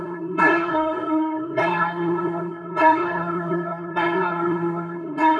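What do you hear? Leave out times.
Church bells swinging in a steel bell frame and ringing.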